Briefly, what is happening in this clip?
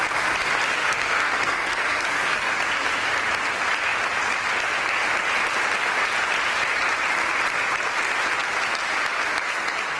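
Concert-hall audience applauding steadily.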